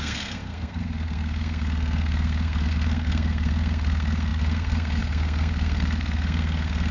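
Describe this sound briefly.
A 2005 Polaris Sportsman 800's twin-cylinder engine.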